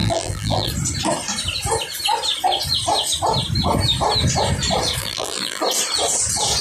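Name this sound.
chicken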